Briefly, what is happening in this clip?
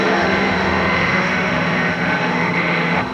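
Radio-control model airplane engines running at high revs, a steady buzzing tone whose pitch slowly rises and falls with throttle and the plane's passes.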